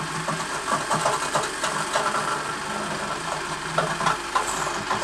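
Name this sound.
machine hum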